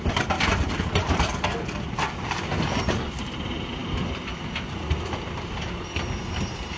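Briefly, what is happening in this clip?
McNeilus rear-loading garbage truck taking on bulk trash.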